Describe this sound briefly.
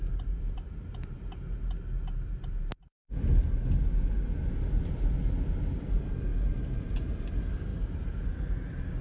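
Road noise inside a moving car's cabin: a steady low rumble of engine and tyres.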